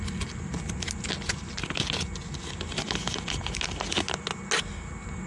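Small plastic parts bag crinkling as it is handled: a run of sharp crackles, the loudest a little after four seconds in.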